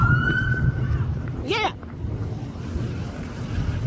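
Police car siren sounding briefly, a steady slowly rising tone that stops about a second in, followed by a short sharp chirp just before two seconds, over low traffic rumble.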